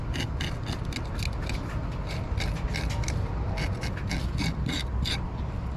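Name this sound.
fish scaler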